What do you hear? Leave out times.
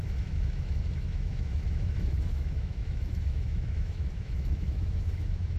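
Steady low rumble of a moving bus heard from inside the cabin: engine and road noise at cruising speed on the highway.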